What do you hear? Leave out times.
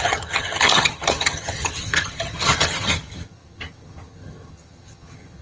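Wax-paper wrapper of a 1987 Topps baseball card pack being torn open and crinkled.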